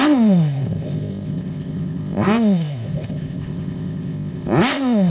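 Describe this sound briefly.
Kawasaki Z800's inline four-cylinder engine idling steadily through an aftermarket Two Brothers Racing slip-on muffler. Later on come three quick throttle blips, each revving up sharply and falling straight back to idle.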